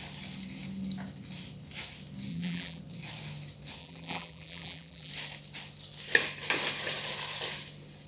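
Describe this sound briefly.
Handfuls of washed leafy greens being packed into a plastic clamshell container by hands in crinkling disposable plastic gloves: irregular rustling and crackling, over a steady low hum.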